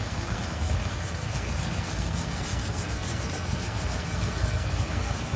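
Mini marker rubbing on coloring-book paper in quick, repeated faint strokes as an area is filled in, starting about half a second in, over a low steady hum.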